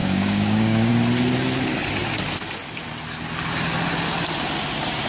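A vehicle engine accelerating, its pitch rising steadily for about two and a half seconds, then running on more quietly at a steady pitch.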